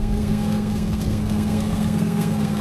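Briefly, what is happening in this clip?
Tractor engine running steadily under load as it pulls an in-line ripper through corn stubble.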